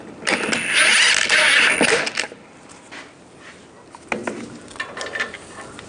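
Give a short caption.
Steel lug bolts clicking and clinking against the alloy wheel as they are threaded in by hand.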